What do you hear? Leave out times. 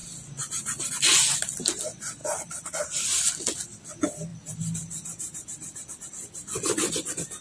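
Fingertips rubbing over a coloured drawing on paper, blending the shades in short, irregular strokes.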